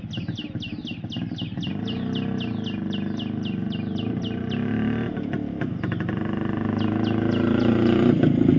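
Yezdi CL-II single-cylinder two-stroke motorcycle riding closer, its exhaust note growing steadily louder as it approaches. A bird calls in quick falling chirps, about four a second, through the first half and again briefly near the end.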